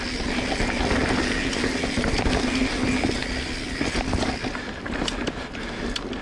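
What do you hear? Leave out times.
2022 Transition Sentinel full-suspension mountain bike being ridden along a dirt trail: a steady rushing noise of tyres on the ground, with scattered clicks and knocks from the bike as it goes over bumps.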